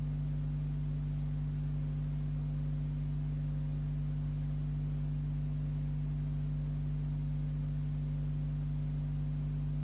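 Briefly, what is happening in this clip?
Steady low electrical mains hum, a buzz at a few fixed low pitches over faint hiss, unchanging.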